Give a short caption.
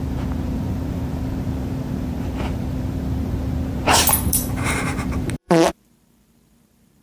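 Several short, loud farts in separate bursts.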